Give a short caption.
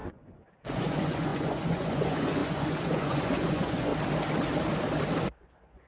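Motor yacht running at speed.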